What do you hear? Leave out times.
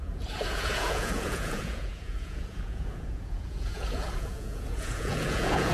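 Small sea waves washing onto a beach in gentle surges.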